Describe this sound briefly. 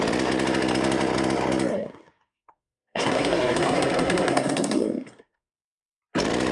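A 38 cc Husqvarna two-stroke chainsaw idling.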